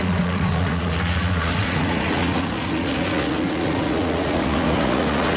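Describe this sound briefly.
A pack of hobby-class stock pickup trucks racing around an oval track, many engines running hard together, their pitch rising and falling as the trucks pass.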